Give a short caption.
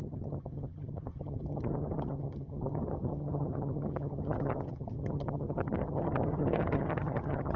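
Wind buffeting the microphone.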